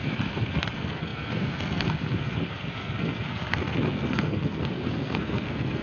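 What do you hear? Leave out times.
Wind buffeting the microphone and a motorcycle's running noise as it rides over a rough dirt and gravel road, with scattered knocks and rattles from the bumps.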